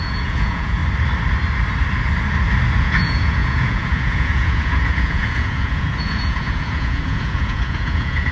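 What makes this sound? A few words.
freight train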